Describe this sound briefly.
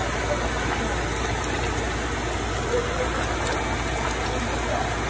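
Fish and tofu soup simmering in a pan on the stove, bubbling with a steady hiss over a low, even hum.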